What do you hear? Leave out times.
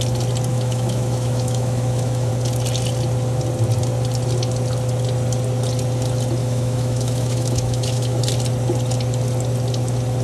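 Kitchen faucet running steadily as water pours over a squirrel monkey held under the stream, with a steady low hum beneath.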